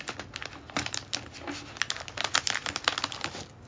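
Plastic snack packaging crinkling and crackling in irregular bursts as a bag of setsubun roasted beans is handled and rummaged through.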